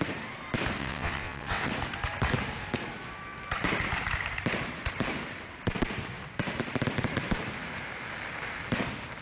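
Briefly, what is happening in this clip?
Aerial fireworks grand finale.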